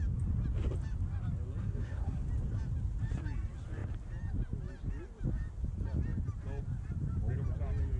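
A flock of geese honking overhead, many short calls overlapping continuously, with a heavy wind rumble on the microphone.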